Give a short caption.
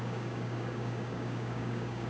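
Room tone: a steady low hum with an even hiss over it.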